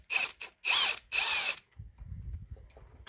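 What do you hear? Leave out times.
Socket ratchet on a long extension clicking as it turns a bolt on the half-shaft CV-joint flange of a BMW E39 rear differential.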